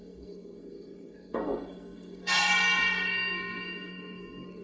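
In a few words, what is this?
bell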